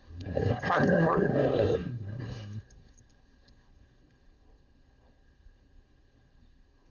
sent at 09.03.2011 23:00
Dogs, Michael, tent
Bolu Province, Turkey, 12 July 2010, 22:57